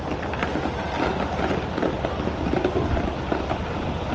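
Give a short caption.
Goats crunching and nibbling food from a person's hands, with irregular sharp clicks and knocks and some rustling, over a steady low hum.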